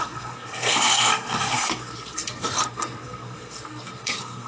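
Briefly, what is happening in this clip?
Stainless-steel electric kettle being set down and handled on its plastic power base.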